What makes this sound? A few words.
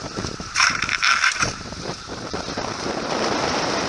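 sailboat winch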